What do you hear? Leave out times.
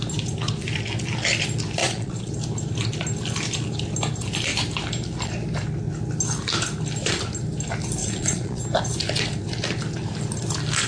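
An Alaskan Malamute crunching and chewing chicken feet, with irregular sharp cracks of bone between his teeth, over a steady low hum.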